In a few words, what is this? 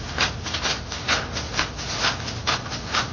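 footsteps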